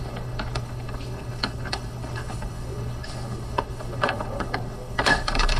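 Scattered small clicks and taps of a screwdriver working on the plastic fairing panels and fasteners of a Honda CBR150R, with one sharp, louder snap about five seconds in, over a low steady hum.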